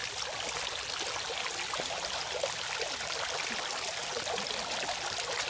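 Water falling steadily from the tiers of a garden fountain into its basin, with small splashes from a dachshund swimming in the water.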